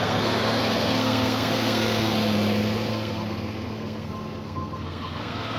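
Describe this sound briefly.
Case MX120 tractor's 5.9-litre Cummins six-cylinder diesel running under load while pulling a plough through the soil.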